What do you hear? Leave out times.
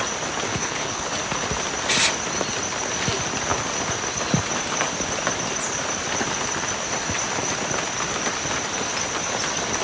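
Rainforest ambience: a steady high-pitched insect drone over a soft background hiss.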